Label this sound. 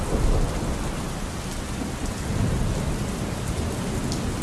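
thunderstorm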